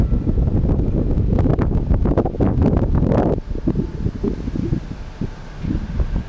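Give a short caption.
Wind buffeting the microphone of a camera on a moving bicycle.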